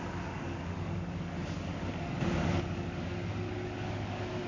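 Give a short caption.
Heavy diesel engines running steadily: first a CAT 320D2 excavator.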